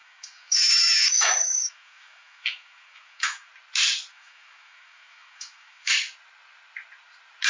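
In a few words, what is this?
power drill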